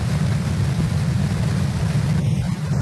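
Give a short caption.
Steady rushing background noise over a low rumble, with no bird calls.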